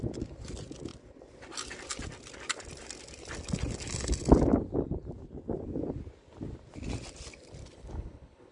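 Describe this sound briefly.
Crushed-stone ballast trickling and rattling out of the open doors of a G-scale model hopper car onto the track, in irregular bursts.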